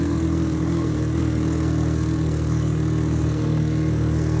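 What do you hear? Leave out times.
Engine of an open-sided vehicle running steadily while it drives along.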